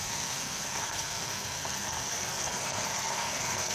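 Red onion and garlic sizzling steadily in olive oil in a frying pan as they soften, with smoked oyster mushrooms just added to the pan.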